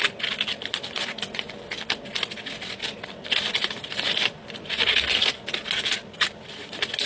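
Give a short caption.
A sheet of white paper being folded and crinkled.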